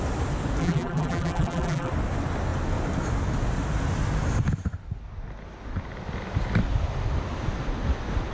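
Wind buffeting the camera microphone, mixed with street traffic noise, as the rider moves along on an electric unicycle. The hiss thins out abruptly about five seconds in.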